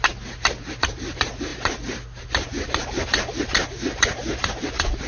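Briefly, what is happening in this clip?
Carbon-steel striker struck repeatedly against a hand-held flint to throw sparks at char cloth for an ember.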